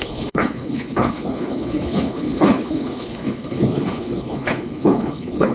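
Thick flour-and-water batter bubbling in a pot: faint, irregular soft plops, roughly one every second or so.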